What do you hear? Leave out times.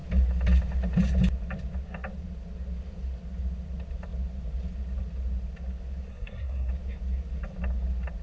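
Boat engine running with a steady low rumble.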